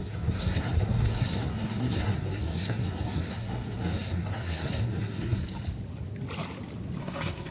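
A person wading through shallow pond water, the splashing of the legs faint at first and sharper in the last second or so as the wader comes closer, over a low rumble of wind on the microphone.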